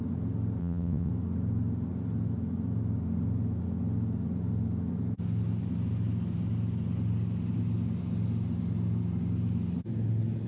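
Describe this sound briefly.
Light two-bladed helicopter running at flight power, heard from inside the cabin: a steady, loud engine and rotor drone with a low pulsing beat, shifting abruptly in tone a few times.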